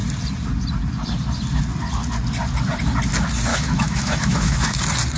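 Dogs barking in the distance, with scattered crunching on gravel from about two seconds in.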